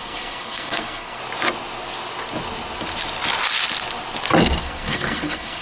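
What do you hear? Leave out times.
Wooden boards handled on a stack of plywood sheets.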